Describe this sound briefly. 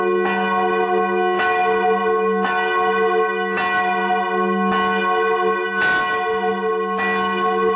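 Church bells ringing, heard close up inside the bell chamber.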